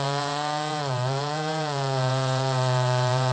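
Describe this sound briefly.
Huyosen gas chainsaw's two-stroke engine running near full throttle while cutting through a log.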